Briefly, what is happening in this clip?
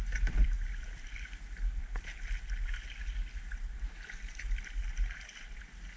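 Kayak paddling: paddle blades splashing and dripping water in a steady wash, with a few sharp knocks scattered through, over a low rumble on the microphone.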